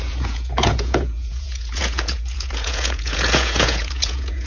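Thin clear plastic bag crinkling and rustling in the hands as it is handled and opened, with a louder rustle just before the end.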